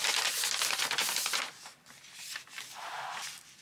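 A sheet of printed paper being slid and handled across a paper book page, a dense rustle and scrape that stops about halfway through, followed by a softer brush of paper.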